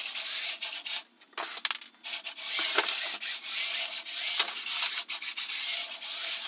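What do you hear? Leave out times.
Drive train of a 15 lb combat robot, two BaneBots RS550 motors through planetary gearboxes, whirring as it drives and turns, with scattered small clicks.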